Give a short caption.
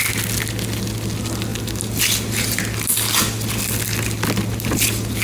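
Glitter-flake slime being scooped out and squeezed by hand, giving a run of crackly, crinkling clicks and sticky pops.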